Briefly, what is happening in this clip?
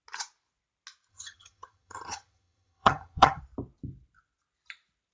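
Plastic play knife scraping and clicking as modelling dough is scraped out of its tub.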